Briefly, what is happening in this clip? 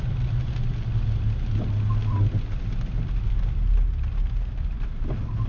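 Inside a car on a wet road: a steady low tyre-and-road rumble.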